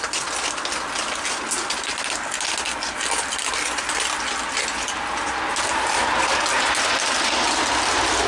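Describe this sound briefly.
Raccoons crunching dry kibble: a dense patter of small crunches and clicks.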